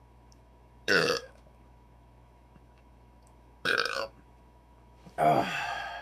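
A man burping loudly three times, each burp short, the third the longest and falling in pitch.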